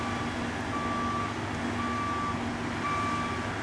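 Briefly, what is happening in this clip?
Heavy construction machinery running with a steady low engine drone.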